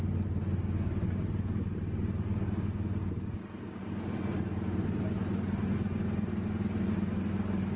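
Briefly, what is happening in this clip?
Autopia ride car's engine running steadily as the car drives along the track, heard from the driver's seat.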